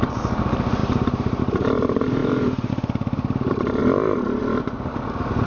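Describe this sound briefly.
KTM Freeride dirt bike's engine running under the rider, revs rising and falling again and again with the throttle, with dips as she rolls off a few times. The bike rattles and clatters over the rough trail.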